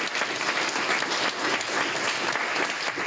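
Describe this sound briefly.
Audience of a few dozen people applauding steadily.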